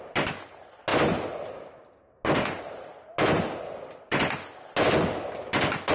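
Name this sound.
machine gun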